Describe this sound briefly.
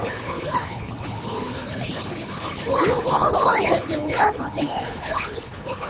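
Many children's voices calling and chattering at once.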